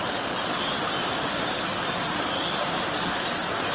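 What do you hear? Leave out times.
Small creek pouring over a fallen log and brush dam: a steady rush of running water.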